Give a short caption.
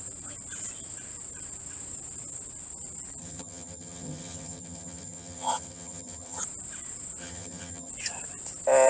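Crickets trilling steadily and high-pitched in the grass.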